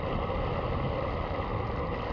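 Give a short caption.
Steady wind rush buffeting the camera microphone as a road bike descends fast, mixed with tyre noise on asphalt.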